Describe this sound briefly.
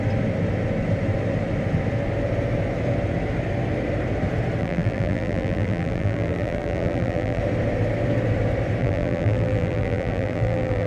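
Steady drone of a Steyr 4130 Profi CVT tractor's engine and drivetrain, heard from inside the cab as it drives across the field towing a spreader.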